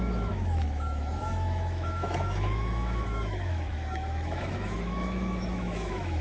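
Forklift engine running with its reversing alarm beeping four times, about once a second, then stopping about three and a half seconds in; a whine slowly rises and falls over the engine.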